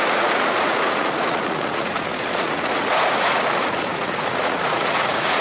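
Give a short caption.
Steady loud rush of freefall wind over the camera microphone during a tandem skydive, starting from the open door of the jump plane.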